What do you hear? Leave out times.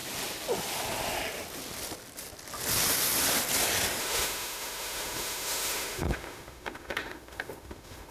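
Plastic packaging bag rustling as a miter saw is lifted out of its box and the bag pulled off.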